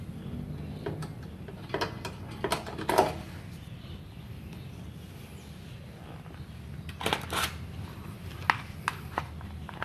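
ES1200 MOSFET inverter stick welder switched on, its cooling fan running with a steady, smooth low hum. Scattered light clicks and knocks come from the welding cables being handled, and they are the loudest sounds.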